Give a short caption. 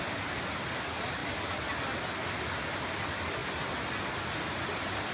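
Wide, tiered waterfall pouring over rock ledges into a pool: a steady rush of falling water that holds at an even level.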